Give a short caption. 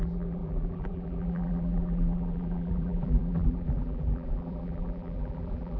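2002 Honda Civic Ferio's 1.5-litre four-cylinder engine under hard acceleration through its CVT, heard from inside the cabin.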